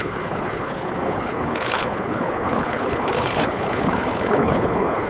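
Steady jet noise from the Boeing 777X-9's two GE9X turbofans as the airliner flies a banked pass. Several short bursts of rapid-fire camera shutter clicks start and stop over it.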